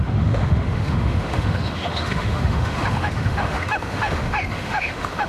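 Greylag geese calling: a run of short, rising-and-falling calls, repeated several times a second through the second half, over a steady low rumble.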